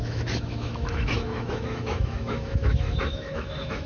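White German Shepherd panting rapidly with its mouth open, close to the microphone, about two or three breaths a second. A couple of low thumps come about two-thirds of the way through.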